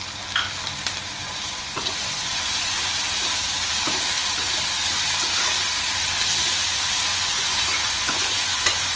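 Chopped onions sizzling in hot oil in a steel pan as a slotted steel spoon stirs them, the steady hiss broken by a few sharp clicks of spoon on pan. The sizzle grows a little louder about one and a half seconds in.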